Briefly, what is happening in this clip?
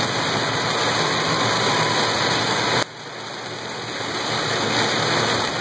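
Heavy rain on a moving car, heard from inside the cabin: a dense, steady hiss of rain on the roof and windshield mixed with tyre noise on the wet road.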